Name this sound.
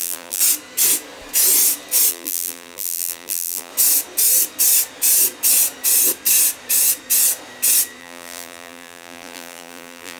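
spray can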